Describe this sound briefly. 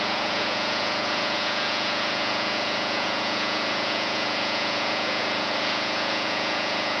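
A fire engine's motor running steadily at the pump, with a constant engine hum.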